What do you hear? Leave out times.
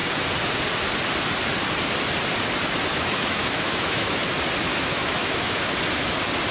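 Small waterfalls cascading over rocks into a pool.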